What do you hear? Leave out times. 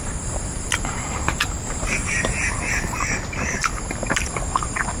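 A person eating.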